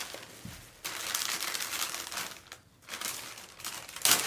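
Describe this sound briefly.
Bubble wrap and clear cellophane plastic crinkling and rustling as they are handled and pulled off flower bouquets, in irregular louder and softer bursts.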